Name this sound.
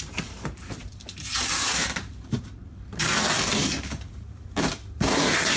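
packing tape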